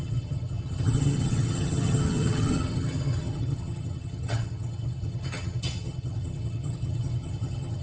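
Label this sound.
motorcycle engine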